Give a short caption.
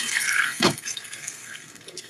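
Metal spoon stirring a thin tomato stew in a stainless steel pot, clinking and scraping against the pot many times at uneven intervals, with the sauce sloshing and splashing between the clinks.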